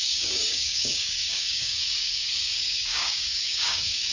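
Steady high hiss of background noise, even in level throughout.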